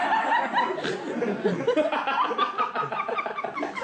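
Audience laughing, many voices at once.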